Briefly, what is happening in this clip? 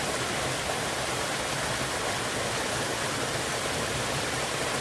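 Mountain stream water rushing and splashing over rocks in a small cascade, heard from close by: a steady, even rush with no breaks.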